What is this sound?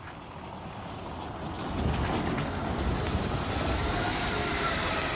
Soundscapes > Urban
Bus passing by 22
Where: Hervanta Keskus What: Sound of a bus passing by Where: At a bus stop in the evening in a cold and calm weather Method: Iphone 15 pro max voice recorder Purpose: Binary classification of sounds in an audio clip